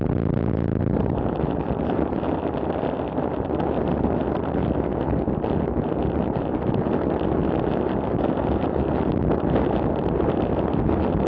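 Wind rushing over the camera microphone on a bicycle descending at about 40 to 50 km/h: a loud, steady rush with no engine in it.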